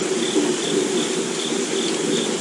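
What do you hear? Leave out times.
Steady rain falling on a leafy backyard, with insects chirping high in an even, fast pulse throughout.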